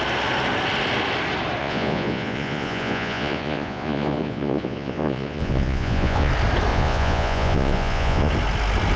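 Steady rush of wind and road noise from a moving vehicle, with a deeper rumble coming in about halfway through. A steady high beep cuts in just before the end.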